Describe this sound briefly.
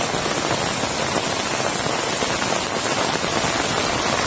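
Heavy rain falling steadily, with runoff pouring off a roof edge and splashing onto the ground.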